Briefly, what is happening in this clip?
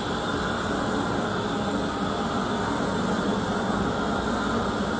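Hose-fed propane wand torch burning steadily with a loud rushing hiss as its flame scorches plywood.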